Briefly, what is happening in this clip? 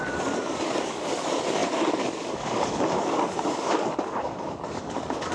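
Snowboard sliding and carving over hard, rough snow at speed: a continuous rumbling scrape of the base and edges, the snow rough enough to chatter.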